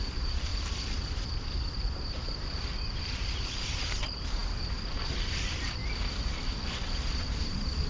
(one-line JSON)
{"title": "path of seasons, Piramida, Maribor, Slovenia - silence of written words", "date": "2013-06-08 14:46:00", "description": "walk with two long strips of thin paper, covered with written words, crickets, flies, birds, wind through paper and grass ears", "latitude": "46.57", "longitude": "15.65", "altitude": "385", "timezone": "Europe/Ljubljana"}